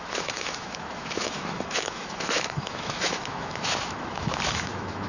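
Footsteps through dry leaf litter and dead brush: irregular crackling steps, with dry stems brushing and snapping against the walker.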